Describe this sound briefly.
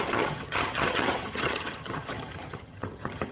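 Hands handling two soft plastic toy coin purses.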